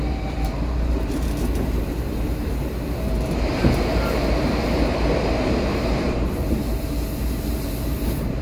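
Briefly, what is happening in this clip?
Interior running sound of an Odakyu 4000-series electric train car in motion.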